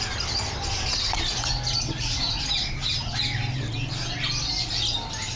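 Many small birds chirping and squawking throughout, with a single sharp click about a second in and a low steady hum underneath.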